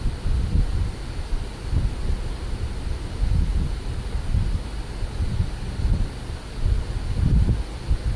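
Uneven low rumble of noise on the microphone, like wind or handling, with no voice over it.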